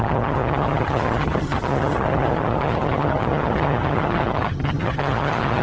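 Wind buffeting the microphone of a camera carried while windfoiling: a loud, steady rumbling roar that drowns out everything else.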